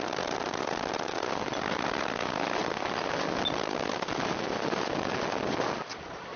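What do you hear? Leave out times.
Street go-kart ride audio played back sped up: a dense, rapid crackling clatter of small kart engines and traffic noise.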